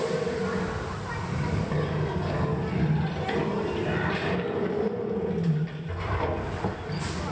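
Expedition Everest roller coaster train running along its track through the dark mountain interior, a loud continuous rumble with riders' voices mixed in.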